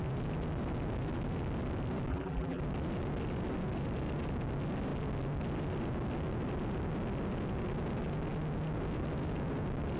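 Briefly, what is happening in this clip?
Syma X5C quadcopter's small brushed motors and propellers whirring steadily, recorded very loud by the drone's own onboard camera, with a hum whose pitch wavers slightly.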